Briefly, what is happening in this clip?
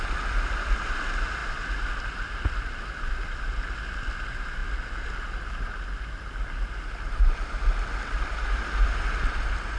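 Wind rumbling on the microphone over waves washing across shoreline rocks.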